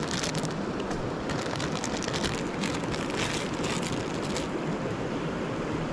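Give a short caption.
Mountain stream rushing steadily.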